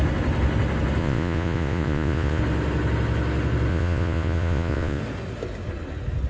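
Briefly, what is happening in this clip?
Mack EM7-300 diesel engine of a 1993 Mack RD690S tri-axle dump truck running.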